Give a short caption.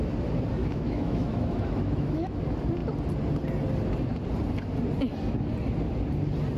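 Indistinct voices of people nearby over a steady, loud low rumble of outdoor city noise.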